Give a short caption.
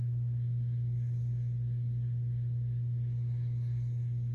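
Steady low electric hum of a small rod-dryer motor slowly turning a fiberglass fly rod so the wet epoxy on its thread wraps cures evenly.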